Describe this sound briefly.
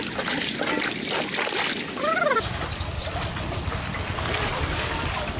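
Water splashing and trickling as a wet fishing net is hauled up out of a muddy pond, with people's voices.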